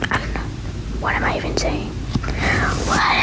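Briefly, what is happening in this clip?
Soft whispering, too faint for the words to be made out.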